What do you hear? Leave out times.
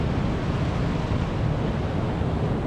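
Whitewater of a mountain creek rushing over boulders close by: a loud, steady rush of water with no let-up.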